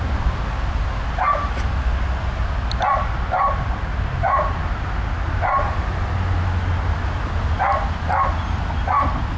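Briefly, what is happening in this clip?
Border collie barking: short, sharp barks at irregular intervals, sometimes two or three in quick succession, over a steady low rumble of wind.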